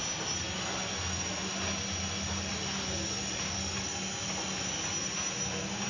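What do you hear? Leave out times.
Small quadcopter drone in flight: its electric motors and propellers give a steady buzzing whine.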